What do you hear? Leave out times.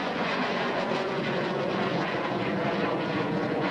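CF-101B Voodoo's twin Pratt & Whitney J57 jet engines in afterburner as it climbs away, a loud, steady jet roar that holds at one level throughout.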